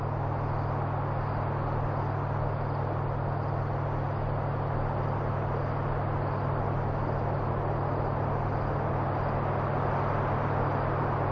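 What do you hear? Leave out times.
Steady low hum under an even hiss of background noise, with no speech.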